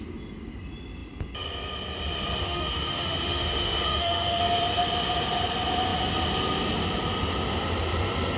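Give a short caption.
Dutch NS electric passenger train pulling out of an underground station platform.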